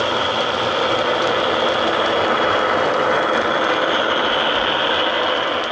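Sound decoder in a Hornby HST model playing a Paxman VP185 diesel engine sound through its upgraded speakers, running steadily as the model passes; it cuts off suddenly near the end.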